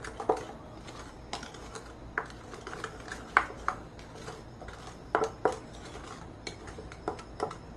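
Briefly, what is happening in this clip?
Wooden spatula stirring thick sauce in a ceramic bowl, scraping and knocking irregularly against the bowl's sides, over a steady low hum.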